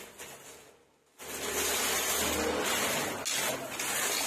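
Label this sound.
rustling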